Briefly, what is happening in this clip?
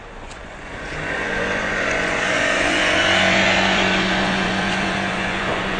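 A motor vehicle passing close by.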